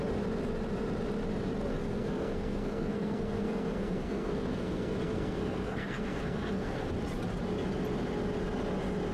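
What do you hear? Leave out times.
Vehicle engine running with a steady hum, mixed with tyre and road noise on a dirt road, heard from inside the moving vehicle.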